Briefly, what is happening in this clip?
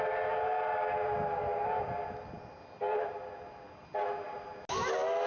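Steam locomotive whistles. First come short toots on a single-note whistle from a Puffing Billy locomotive.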